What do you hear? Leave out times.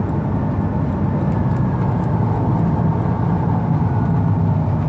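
The Detroit Diesel Series 60 engine of an MCI D4000 coach bus, heard from on board, pulling the bus under load.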